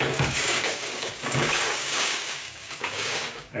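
Clear plastic bag crinkling and rustling as a small appliance is unwrapped and pulled out of it by hand, with a few light knocks of handling.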